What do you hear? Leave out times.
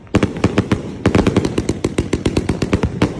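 Aerial fireworks going off in a rapid barrage.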